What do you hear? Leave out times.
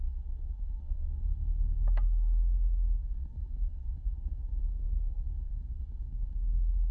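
Low, steady rumble of a moving car heard from inside its cabin, from the engine and road noise.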